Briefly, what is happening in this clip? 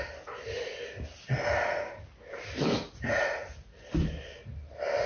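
A man breathing hard through the mouth against the burn of hot chilli peppers.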